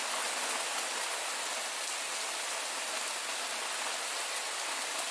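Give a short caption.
Heavy rain falling steadily: an even, unbroken hiss with no thunder.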